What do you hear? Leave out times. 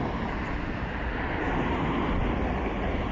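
Steady road traffic noise mixed with wind rumbling on the microphone of a camera carried on a moving bicycle.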